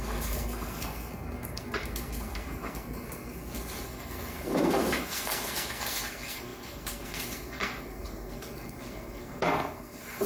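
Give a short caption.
Electric potter's wheel running with a steady hum and low rumble while wet clay is pressed and shaped by hand. Scattered sharp knocks and clunks are heard.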